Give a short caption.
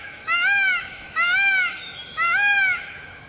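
Peacock calling.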